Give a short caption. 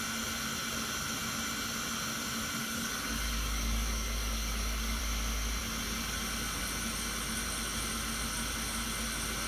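QTN-350-IIMY CNC lathe with Y-axis running through a machining cycle: a steady machine hum with several high whining tones from the spindle and axis drives.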